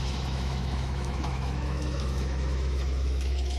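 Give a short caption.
Diesel engine of a Sany SY140C crawler excavator running with a steady low drone as it digs and swings.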